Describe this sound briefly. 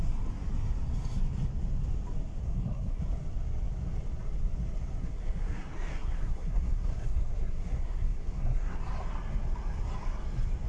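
Steady road and wind noise inside a Fiat car cruising at speed, a constant low rumble.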